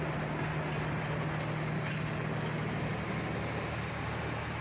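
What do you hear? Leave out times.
Passenger coaches of a departing train rolling past at close range, wheels giving occasional sharp clicks over rail joints, over a steady low diesel drone.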